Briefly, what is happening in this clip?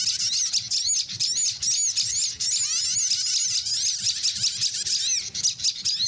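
A bird-lure recording of small songbirds calling together: a dense, unbroken chorus of quick, high chirps and trills that never pauses. The chattering of sooty-headed bulbuls (kutilang) is mixed with the calls of other small birds.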